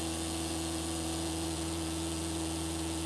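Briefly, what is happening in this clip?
Cessna 172SP's four-cylinder Lycoming IO-360 engine and two-blade propeller running steadily in flight, heard inside the cockpit as an even drone that does not change in pitch or level.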